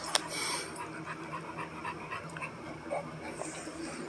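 Dog chewing on a bone: a string of short clicks and scrapes, with one sharp click about a third of a second in.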